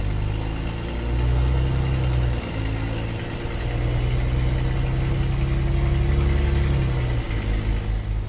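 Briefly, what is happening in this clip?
Mercedes-Benz O-500MA articulated bus with Voith automatic gearbox, its diesel engine running hard with a holed exhaust. A high whine rises and falls over the engine rumble several times as the bus accelerates and eases off.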